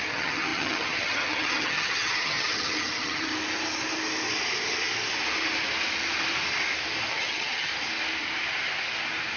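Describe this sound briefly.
H0-scale model train running on the layout, its small electric motor and wheels on the track giving a loud, steady whirring hiss.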